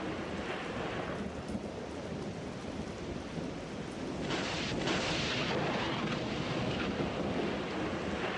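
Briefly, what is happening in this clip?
Steady rain.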